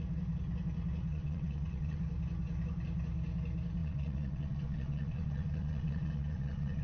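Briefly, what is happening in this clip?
Dodge Dakota R/T's 410 cubic-inch stroker V8 idling steadily with a deep exhaust note while warming up from a cold start.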